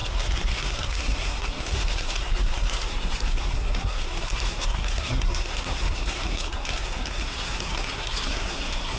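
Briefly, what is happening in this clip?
Rain hitting a car's windshield and roof at highway speed, over steady tyre and road noise on the wet interstate.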